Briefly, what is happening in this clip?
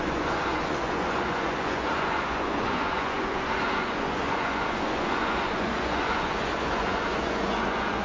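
Steady road noise of highway traffic, cars and trucks passing continuously, with a low hum underneath.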